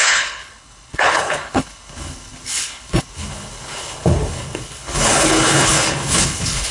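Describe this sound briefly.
Husky 6 cu ft steel wheelbarrow tray being tipped and shifted on a wooden workbench.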